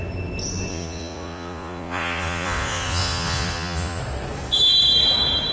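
A referee's whistle blown once, a shrill steady blast starting abruptly nearly four and a half seconds in and lasting about a second, over the hum of a gym with voices and ball play.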